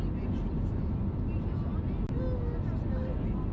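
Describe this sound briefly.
Steady cabin noise of an Airbus A320-251N in flight, engine and airflow together, heard from a window seat over the wing.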